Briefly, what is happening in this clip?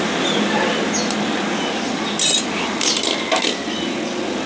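Small metal parts of a spinning reel clicking and clinking as the reel is dismantled by hand.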